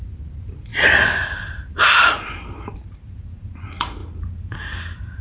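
A woman's excited, breathy exhales: two audible sighs about a half and one and a half seconds in, the second louder, then a small click and a softer puff of breath near the end.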